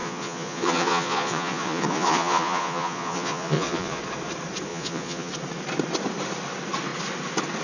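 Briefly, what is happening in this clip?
Tennis rally on a clay court inside an air-supported dome: sharp racket strikes and ball bounces at irregular intervals over a steady hiss.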